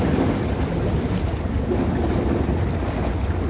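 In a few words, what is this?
sea waves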